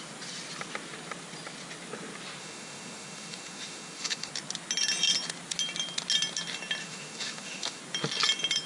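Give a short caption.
Metal climbing gear clinking: carabiners and trad protection on a harness rack jangle and ring in several clusters of light clicks.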